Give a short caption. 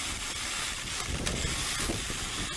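A sled sliding fast over snow, with a steady scraping hiss from the runners and wind buffeting the microphone in low gusts.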